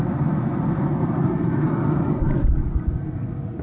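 Pompano fillets sizzling on hot grill grates, a dense steady crackle. About three-quarters of the way in, a heavy thud as the Camp Chef grill's lid is shut, after which the sizzle is muffled.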